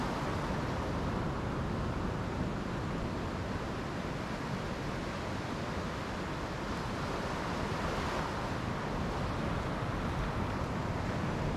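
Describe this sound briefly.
Sea surf breaking and washing up a sandy beach among rocks.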